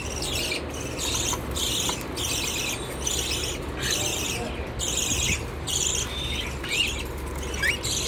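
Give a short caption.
A cage of cockatiels and other small parrots chirping.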